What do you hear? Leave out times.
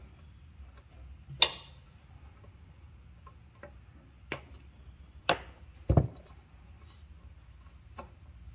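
Hand tools and wires being handled: scattered sharp clicks and snaps.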